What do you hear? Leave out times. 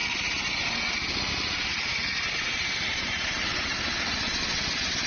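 Homemade belt-driven circular sawmill running and ripping a log lengthwise: the blade cutting steadily through the wood over the drive's mechanical running.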